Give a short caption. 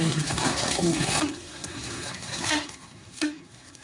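Water gushing and splashing out around a PVC fitting held against the open end of an HDPE water main.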